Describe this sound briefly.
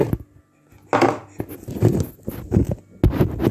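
A phone being handled right at its microphone.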